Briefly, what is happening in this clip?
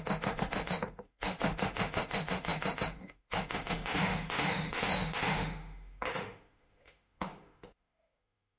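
Hammer striking a small steel wire ring on a steel anvil to flatten its overlapping ends for riveting.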